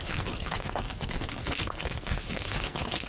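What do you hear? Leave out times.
Hooves of a pair of yoked bullocks walking on a gravelly dirt track: irregular crunching steps throughout, over a faint steady high hiss.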